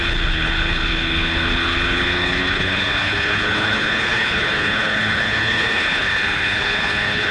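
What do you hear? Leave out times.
Moto3 racing motorcycle's single-cylinder four-stroke engine at full race pace, its pitch dropping on braking and downshifts into corners and climbing again on the exits several times, with wind rushing over the helmet-mounted camera.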